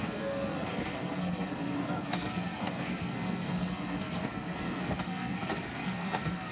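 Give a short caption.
Passenger coaches of a steam-hauled train rolling past close by: a steady rumble and clatter of their wheels on the rails.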